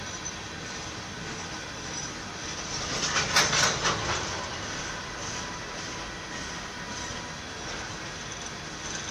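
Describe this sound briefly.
Empty coal cars of a BNSF freight train rolling past: a steady rumble and rattle of wheels on rail with faint thin squealing tones.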